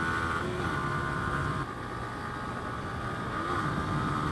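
Yamaha R15's 155 cc single-cylinder engine running hard at speed on the track, a steady engine note with wind rush over it. The note dips briefly and picks up again about a second in and again near the end.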